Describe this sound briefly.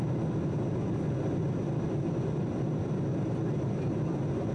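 Steady drone of a jet airliner's engines and rushing air heard inside the passenger cabin in flight, with a faint high steady whine over it.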